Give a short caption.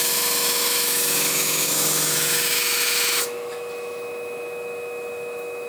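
Scissor blade being honed on the spinning flat plate of a Scimech Flathone sharpening machine, a steady grinding hiss over the motor's hum, as metal is taken off the edge just behind the tip.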